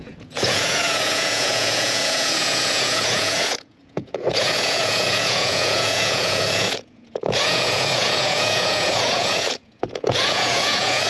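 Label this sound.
power drill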